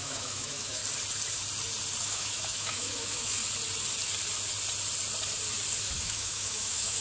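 Chicken and tomato-chili masala sizzling steadily in hot oil in a karahi, an even frying hiss.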